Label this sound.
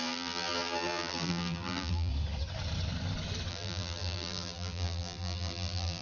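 car engine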